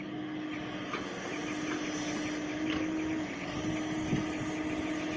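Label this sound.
excavator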